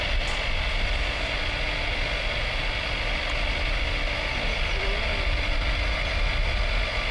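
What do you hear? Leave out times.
Steady hiss and whine of a distant Airbus A320-232's IAE V2500 jet engines at low power, with the aircraft still short of its takeoff roll.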